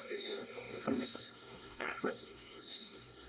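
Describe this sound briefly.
A handful of sharp metal clinks as steel gear-coupling parts are handled and knocked together, over a steady high-pitched hum.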